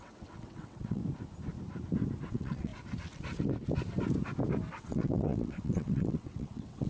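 A dog panting close to the microphone: quick, uneven puffs of breath, several a second, getting louder in the middle.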